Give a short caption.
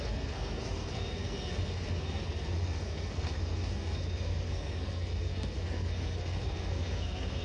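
Coaches from the derailed North East Express being hauled slowly along the track: a steady low rumble, with a high wheel squeal that comes and goes several times.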